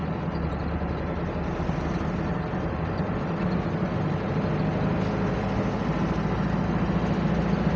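Engine and road noise of a moving vehicle heard from inside its cabin, a steady low hum that grows slightly louder in the second half.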